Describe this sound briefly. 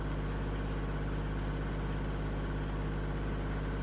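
Kubota compact tractor's diesel engine idling steadily, with no change in speed.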